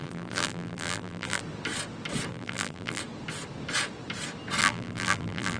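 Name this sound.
knife scraping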